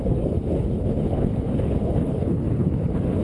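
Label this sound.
wind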